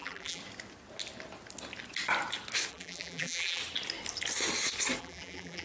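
A person biting and chewing braised lamb rib meat, gnawing it off the bone close to the microphone, in irregular wet crunches and clicks, loudest a little past the middle.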